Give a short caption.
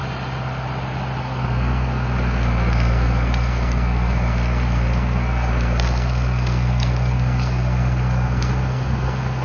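John Deere 450B crawler bulldozer running steadily under load while pushing over trees, with a few brief dips in the engine sound and scattered sharp cracks and clanks.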